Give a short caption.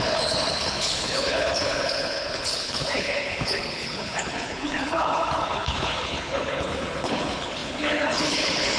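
Futsal game on an indoor court: players shouting and calling to each other, with the ball thudding off feet and bouncing on the hard floor, echoing around a large sports hall.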